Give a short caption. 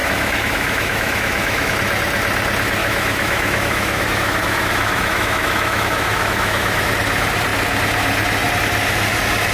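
Band sawmill running steadily, a continuous machine hum with a steady higher-pitched tone above it.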